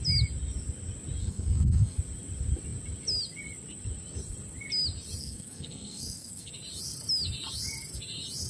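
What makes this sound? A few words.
bird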